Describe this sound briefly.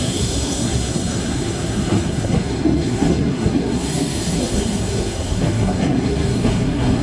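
CrossCountry HST (InterCity 125) running past at the platform, its Mark 3 coaches rumbling with wheel clicks and squeals over the rails.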